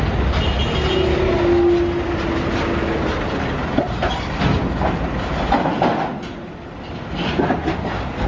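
Loaded Hino Ranger diesel truck driving past and onto a steel ferry loading ramp, the engine rumbling as the tyres clank and knock over the ramp's steel plates and joints from about three and a half seconds in. A brief steady tone sounds about half a second in.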